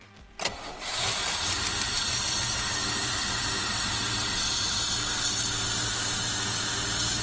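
Indmar GM LT1 350 5.7L V8 marine engine, valve cover off with the roller rockers exposed, coming in abruptly about half a second in and then running steadily at idle. It is a test run after transmission fluid was poured on the rockers to free them, with oil still not reaching the top of the engine.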